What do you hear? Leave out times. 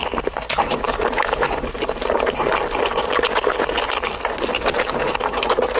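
Close-miked eating of boiled masala eggs: wet chewing and mouth sounds, with many small clicks and smacks, as soft egg and sauce are bitten and chewed.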